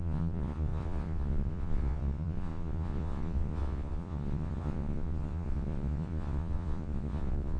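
Steady low rumble of wind buffeting the microphone, mixed with the running noise of a moving vehicle.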